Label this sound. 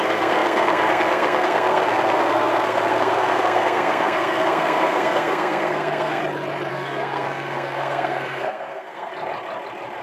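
forklift engine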